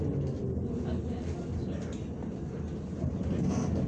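Ride noise inside a MAZ-105 articulated city bus under way: a steady low rumble of engine and road. About three and a half seconds in comes a brief louder burst with a hiss.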